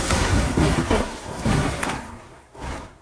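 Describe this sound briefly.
1999 Jeep Grand Cherokee crashing.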